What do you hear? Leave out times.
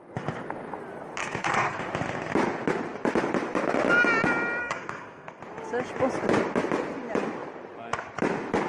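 Aerial fireworks display.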